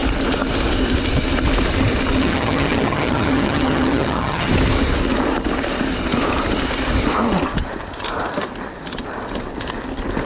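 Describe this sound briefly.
Mountain bike descending a dirt trail at speed: wind rushing over the camera microphone, with tyre roar on the dirt and the rattle and knocks of the bike over roots and bumps.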